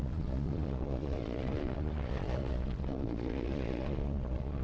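Wind buffeting the microphone of a skier's camera while skiing fast downhill, over the hiss of skis sliding on groomed snow, which swells a couple of times.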